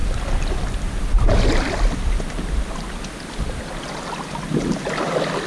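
Wind rumbling on the microphone over the sound of river water, with two brief swells of noise about two seconds and five seconds in.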